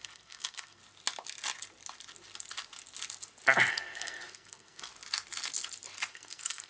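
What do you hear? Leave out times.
Hook-and-loop (Velcro) fabric strap being ripped apart and pressed together while it is fitted around a small monitor, with crackly fabric and plastic handling in between.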